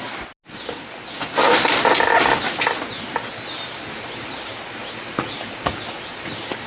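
A chicken squawking loudly in short broken cries for about a second, one and a half seconds in, over faint bird chirps. A couple of soft footstep knocks follow.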